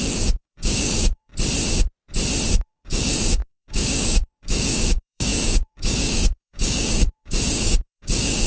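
Spray bottle sprayed over and over: a quick, even run of about fourteen short sprays, about three every two seconds, each cutting off sharply.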